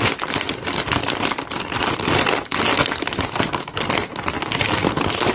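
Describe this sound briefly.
Fingers scratching and crinkling the soft plastic packaging of a pack of baby wipes.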